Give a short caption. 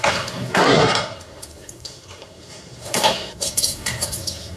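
A round metal door knob being gripped and turned, clicking and rattling in short spurts.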